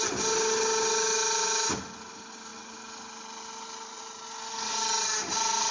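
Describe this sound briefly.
Hydraulic interlocking clay brick press running: its pump and motor give a loud, steady whine with a few overtones, punctuated by a few brief knocks.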